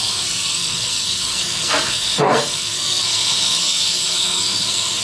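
Syma S100 micro coaxial RC helicopter's tiny motors and rotors whirring in flight, a steady high-pitched hiss. Two short knocks come about two and two and a half seconds in, the second much louder.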